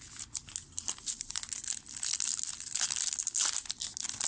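A trading-card pack wrapper being crinkled and torn open by hand. Sharp crackles are sparse at first and grow denser and louder about halfway through.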